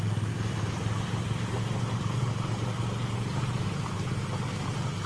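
An engine running steadily at idle, a low even hum with no changes in speed.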